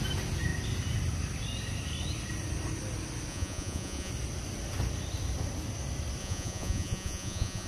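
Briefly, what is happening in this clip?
Outdoor ambience: a steady high insect drone with many short bird chirps scattered through, over a constant low rumble.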